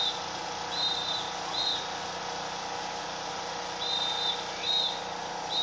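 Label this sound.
whistle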